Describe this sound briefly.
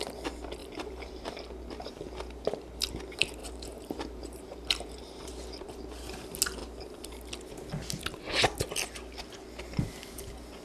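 A person biting and chewing a stuffed pita wrap close to the microphone: irregular wet, crunchy clicks and smacks.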